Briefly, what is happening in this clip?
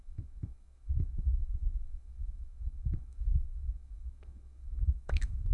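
Irregular soft, low thumps and rubbing close to a sensitive microphone, typical of ASMR trigger sounds.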